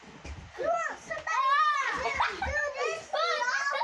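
Children's high-pitched yelling and shrieks during rough play-fighting, loudest from about one and a half seconds in, with a few dull thumps in the first second.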